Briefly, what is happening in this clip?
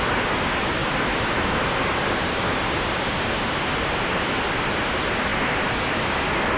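Steady, loud rush of wind and propeller noise picked up by a camera mounted on an electric RC P-47D Razorback model in flight, with a faint steady tone from the brushless motor and propeller under the rush.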